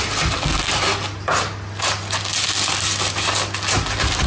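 Kitchen knife cutting through crisp, toasted flatbread on a wooden cutting board: a run of crackling crunches from the crust as the blade saws through, with one sharper click about one and a half seconds in.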